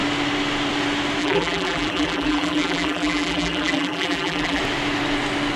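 Sliced bitter gourd and peanuts frying in an open pan: a steady sizzle over a constant hum, with one light knock about a second in.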